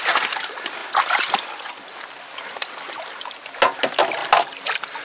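Water sloshing against an inflatable kayak wedged between shore rocks, then a quick cluster of sharp knocks a little under four seconds in as the paddler climbs out onto the rock.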